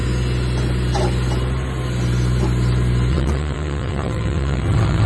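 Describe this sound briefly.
Hitachi ZX26U-5 mini excavator's diesel engine running steadily as the boom, arm and bucket are worked and the machine slews and tracks.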